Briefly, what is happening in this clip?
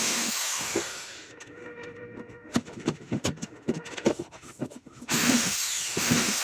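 Power drill driving screws through a plywood sheet into the wall frame.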